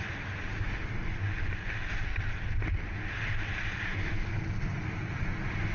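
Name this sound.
bicycle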